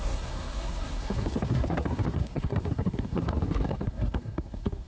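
Steady road and wind noise from a car driving along, filmed through an open window. A little over a second in, it turns into rapid, irregular buffeting and crackling, as wind and rain strike the phone's microphone.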